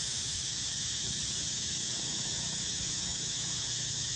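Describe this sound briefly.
Loud, steady high-pitched drone of an insect chorus, with a low rumble beneath.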